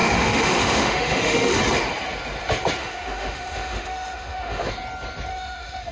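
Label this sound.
level crossing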